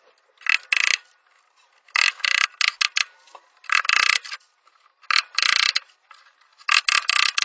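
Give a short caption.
Thin pine wine-box panels creaking and squeaking in short bursts as they are handled.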